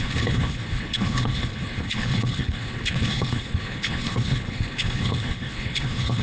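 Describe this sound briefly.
Cross-country skiing in classic tracks: poles planting in firm snow in a steady rhythm of sharp crunches, with the skis swishing along the groomed tracks between strokes.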